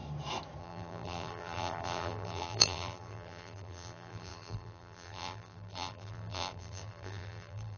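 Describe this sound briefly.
Repeated rough scraping and rubbing strokes of a hand working on the metal hub and brake parts of a Lada Granta's rear drum brake.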